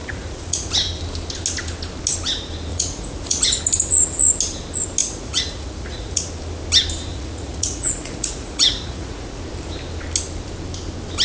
Soundscapes > Nature
Pender island birds in a forest near a dam and lake
Birds recorded in Pender island next to a lake
birds, dam, trees